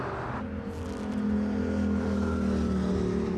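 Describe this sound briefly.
Car engines running as vehicles cruise past on a city street: a deep, steady engine rumble whose pitch drifts slightly up and down.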